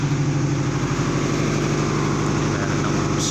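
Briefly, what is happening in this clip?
The tugboat's diesel engine running steadily, a low pulsing drone.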